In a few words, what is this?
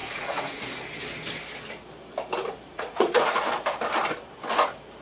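sink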